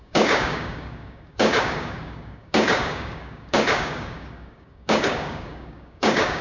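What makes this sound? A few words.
pistol gunshot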